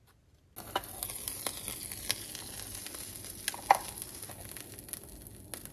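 A sandwich sizzling in a panini press: a steady hiss with scattered crackles and pops that starts suddenly about a second in.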